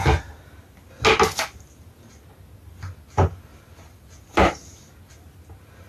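A few short, sharp knocks of a kitchen knife and hands against a plastic cutting board while a raw whole chicken is slit and worked for stuffing with garlic. There are two knocks right at the start and a quick cluster about a second in, then single knocks a little past three seconds and near four and a half seconds, the last the loudest.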